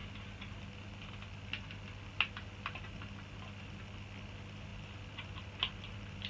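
Light plastic clicks and taps as hands pry apart the plastic case of a Next mini HD satellite receiver, with a cluster of louder sharp snaps near the end as the case comes open.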